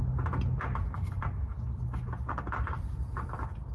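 Scattered light clicks and taps of something being handled, over a steady low hum.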